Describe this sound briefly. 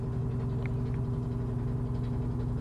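Washing machine running with a steady low hum.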